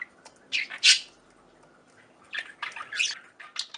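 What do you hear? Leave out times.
Budgerigar chirping and squawking in a quick run of short, shrill calls.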